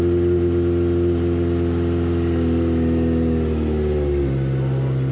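Kawasaki Ninja ZX-25R's 249 cc inline-four engine, breathing through an Akrapovic exhaust, held at raised revs and then dropping back toward idle about three and a half seconds in.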